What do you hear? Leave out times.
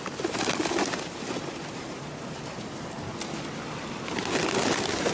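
Flock of feral pigeons feeding and cooing.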